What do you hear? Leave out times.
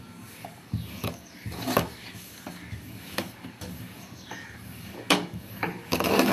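Kitchen knife slicing through kinetic sand: soft scraping strokes as the blade cuts and drags the slabs.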